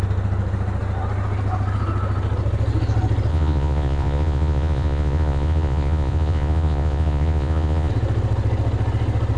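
2009 Polaris Sportsman 550 XP's single-cylinder engine idling steadily with an even, fast pulse, just after a rev has died down. A brief high squeak sounds at the very start.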